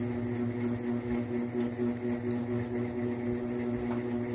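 Steady electrical hum with a faint high-pitched whine above it, and two faint clicks near the middle.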